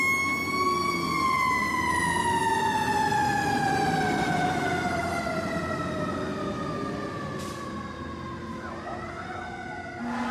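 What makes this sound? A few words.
fire truck siren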